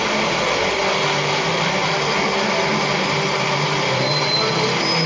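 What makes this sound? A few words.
blender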